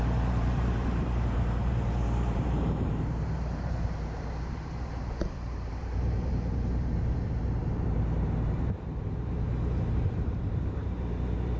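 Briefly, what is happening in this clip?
Tractor-trailer's diesel engine running loud and steady with a deep, even drone.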